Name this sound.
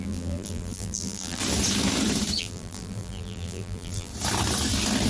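bird wings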